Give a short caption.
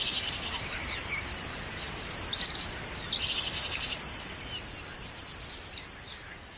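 Steady high chorus of trilling insects, with short bird calls now and then.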